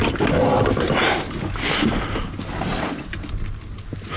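Water splashing and sloshing around a landing net holding a carp alongside an inflatable boat, with a few small knocks of the net being handled, busiest in the first second.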